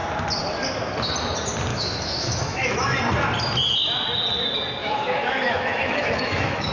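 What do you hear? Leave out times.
Basketball game on a hardwood gym floor: sneakers squeaking in short high chirps, the ball bouncing on the court, and players' voices echoing in the large hall.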